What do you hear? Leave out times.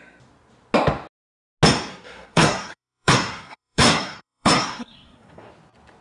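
Hard overhand blows down onto a kitchen cutting board: a light knock.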